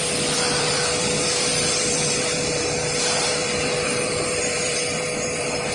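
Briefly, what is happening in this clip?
Glass bottle production line machinery running: a loud, constant hiss with a steady hum.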